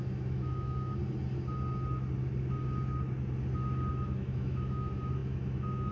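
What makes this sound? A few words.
backhoe loader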